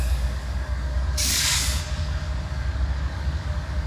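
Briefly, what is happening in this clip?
Canadian National diesel freight locomotives rumbling at low throttle as the train creeps forward.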